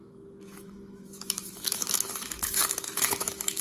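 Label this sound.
card pack wrapper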